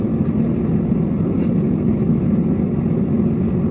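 Steady low hum of background noise with no distinct events.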